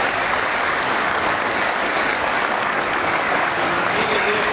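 Crowd of spectators and children applauding, a steady dense clapping that keeps an even level throughout.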